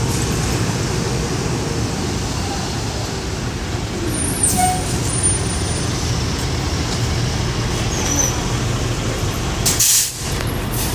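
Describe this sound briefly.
2018 Hometown Trolley bus idling at a stop, a steady low engine hum.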